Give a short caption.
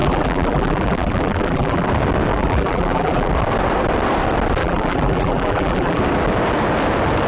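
Go-kart engine running at speed as the kart laps the track, heard from the onboard camera, mixed with wind rushing over the microphone; loud and steady throughout.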